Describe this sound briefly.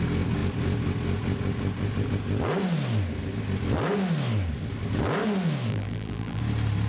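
A 2016 Kawasaki Z1000's inline-four engine running through a Lextek OP1 exhaust silencer, with the bike standing still.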